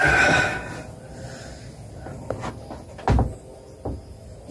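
A short breathy rush, then a few faint clicks and one sharper knock about three seconds in: small handling noises as a spoon is brought up to the nose.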